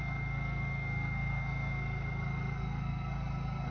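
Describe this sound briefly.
An R68-family B train standing in the station, its onboard equipment giving a steady low hum with a thin, constant high whine above it.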